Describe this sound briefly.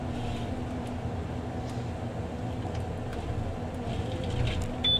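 John Deere 1170G forest harvester's diesel engine and hydraulics running steadily, heard from inside the cab, with the drone's pitch wavering slightly as the crane and harvester head work. Short high beeps sound several times.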